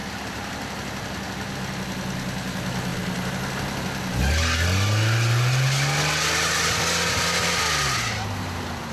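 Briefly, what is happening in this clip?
Lifted GAZ Volga on 39-inch mud tyres, its engine running low.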